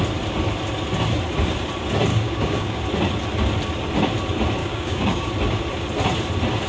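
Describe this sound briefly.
KiHa 120 diesel railcar running on the line, its engine droning steadily under power.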